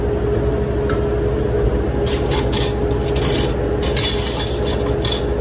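Slotted wooden spoon clacking and scraping against cookware and a glass dish, a scatter of sharp knocks from about two seconds in that stops near the end, over a steady background hum.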